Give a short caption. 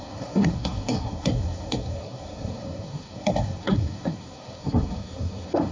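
Irregular knocks, taps and thumps scattered throughout.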